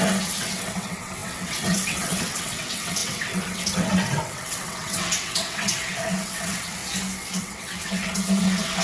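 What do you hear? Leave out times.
Shower running, water spraying steadily onto tile.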